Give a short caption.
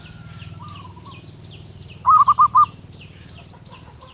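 Female zebra dove calling to attract a male.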